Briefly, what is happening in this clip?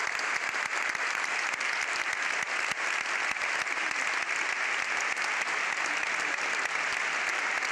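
Large concert audience applauding steadily: a dense, even wash of clapping.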